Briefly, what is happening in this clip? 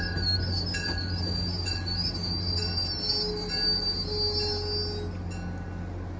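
Diesel-hauled MBTA commuter rail train pulling in and braking to a stop.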